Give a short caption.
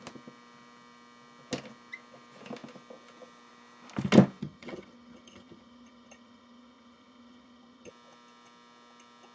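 Hands working solid-core wire and needle-nose pliers on a workbench make scattered light clicks and taps.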